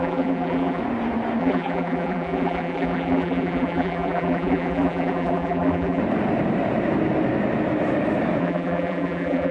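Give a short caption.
Chiba New Town Railway 9000 series electric train heard from inside the passenger car, running through a tunnel and slowing for a station. Its motor tones fall steadily in pitch as it brakes.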